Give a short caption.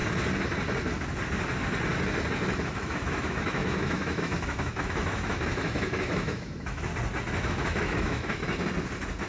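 Freight train rolling past: a string of covered hoppers, boxcars and tank cars running on steel wheels over the rails. It makes a loud, continuous rumble that dips briefly a few times.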